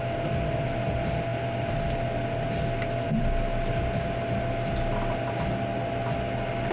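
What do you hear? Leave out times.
Trading cards and plastic card holders being handled: faint scattered clicks and rustles.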